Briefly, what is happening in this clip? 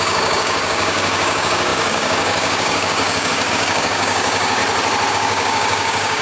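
Honda CBF250's single-cylinder four-stroke engine idling steadily.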